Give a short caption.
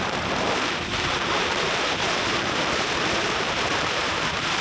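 Wind rushing over an action camera's microphone while a Honda CBR600F's inline-four engine runs at riding speed underneath.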